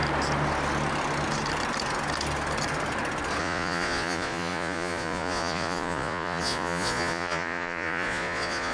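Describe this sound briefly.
Street traffic at a road junction.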